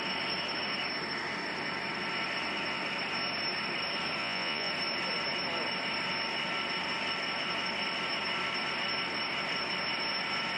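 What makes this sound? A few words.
diesel locomotive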